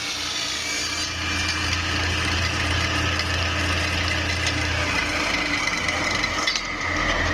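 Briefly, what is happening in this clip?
Table saw with a 10-inch carbide-tipped blade running at speed while a wooden board is ripped along the fence.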